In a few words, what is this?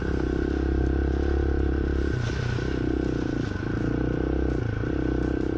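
motorcycle engine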